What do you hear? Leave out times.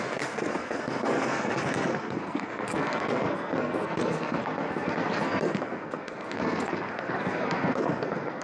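Many firecrackers and fireworks going off at once across a town: a continuous crackle of overlapping bangs and sharp pops, with no break.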